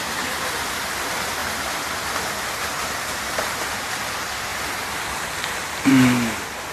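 Waterfall water rushing steadily, with a short loud low-pitched sound about five and a half seconds in.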